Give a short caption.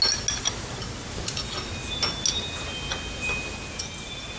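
Steel hand tools, a hex key and a wrench, clinking against the cast-iron table of a 1950 Wells Index Model 40 milling machine with a bright metallic ring.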